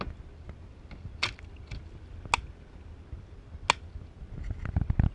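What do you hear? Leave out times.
A landing net with a fish in it being hauled up over the side of a boat.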